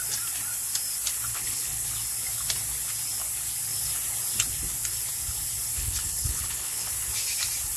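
Small clicks and mouth smacks of someone eating grilled fish by hand, over a steady high hiss. The sharpest click comes about four and a half seconds in.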